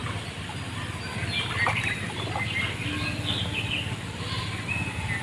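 Birds chirping and calling in short scattered bursts over a faint steady low rumble, with one sharp click near the end.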